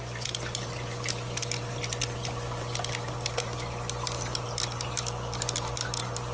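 Irregular light clicks and taps of small tools and RC truck parts being handled on a workbench, over a steady low hum.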